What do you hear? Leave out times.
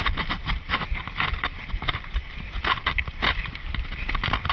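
Mountain bike ridden fast over a rough grassy trail: a constant clatter of knocks and rattles from the bike over the bumps.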